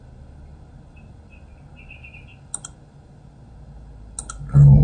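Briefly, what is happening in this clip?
Computer mouse clicking.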